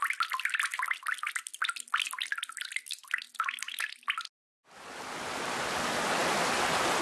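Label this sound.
coins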